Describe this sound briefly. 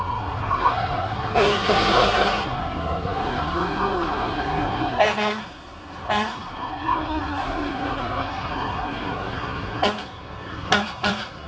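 Fire truck sirens wailing as the trucks pass, several at once, their pitches sliding slowly down and overlapping.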